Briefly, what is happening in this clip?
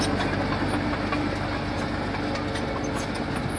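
Diesel engine of a piece of earthmoving machinery running steadily under light load, its pitch shifting a little, with scattered faint clicks and clanks.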